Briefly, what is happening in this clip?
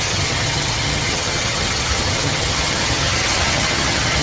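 Band sawmill running and its blade cutting lengthwise through a large log slab, a steady hissing rasp over the low drone of the saw's drive.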